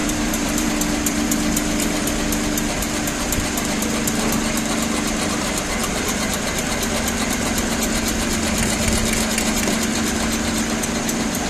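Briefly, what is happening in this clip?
Steady hum of running machinery.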